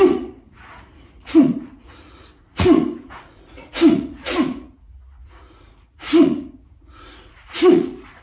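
A man's sharp, forceful exhalations, short voiced bursts, one with each strike of a taijiquan form: eight in all, about one every second or so. Zero and a half, about two and a half seconds in, comes with a low thud.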